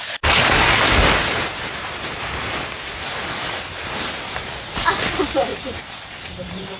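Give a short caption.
Rustling and crunching through dry leaf litter and undergrowth, with scattered sharp clicks and faint voices.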